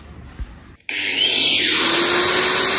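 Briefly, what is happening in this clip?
Angle grinder with a cutting disc running under load, cutting into a forged steel billet.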